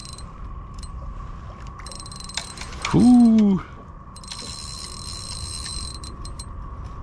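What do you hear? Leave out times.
Fishing reel being cranked in spells with a high whirr, bringing in a hooked catfish.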